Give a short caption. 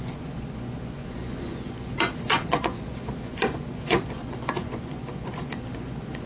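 Small clicks and taps of a thin metal heat-dissipation plate being set down and pressed into place in a laptop chassis.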